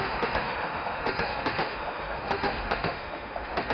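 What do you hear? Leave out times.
The Overland passenger train passing close by: the diesel-hauled train approaches with a rumble that grows louder.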